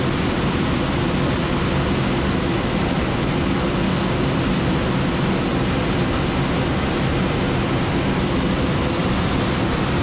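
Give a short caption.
Steady rush of wind noise inside a glider's cockpit, unbroken and even throughout.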